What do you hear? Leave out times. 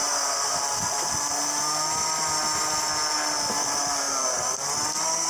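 Small boat engine running steadily.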